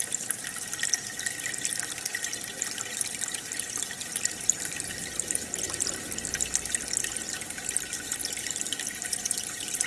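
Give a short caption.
Aquarium water bubbling steadily, a stream of air bubbles rising and breaking at the surface with a fine, constant trickle and crackle.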